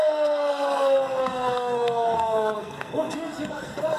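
Murga chorus holding a long final note that sinks slowly in pitch for almost three seconds, followed by short voices or shouts about three seconds in.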